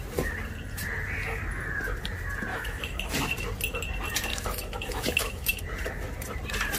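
A German shepherd puppy whining faintly and high-pitched as it sniffs at a balloon, with scattered light clinks from its metal chain leash.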